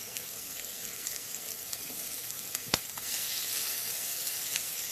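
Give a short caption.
Pork intestines and vegetables sizzling steadily in fat on a round griddle, with a few sharp ticks.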